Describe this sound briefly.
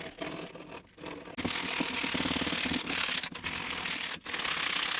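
Flexible-shaft rotary tool grinding a cast-metal balance part with a small abrasive bit.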